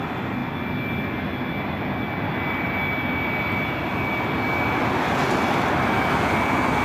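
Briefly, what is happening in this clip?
Jet airliner (Boeing 737) on landing approach: a steady high engine whine over a rushing noise.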